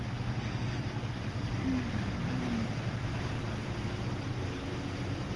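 Personal watercraft (jet ski) engine running close by with a steady drone, over the rush of water from its wake.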